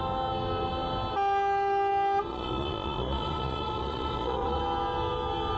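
Many car horns honking at once, their held tones overlapping, as celebratory honking in a crowded street. One louder horn blast lasts about a second, starting a little over a second in.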